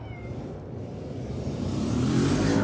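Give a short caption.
A motor vehicle passing by.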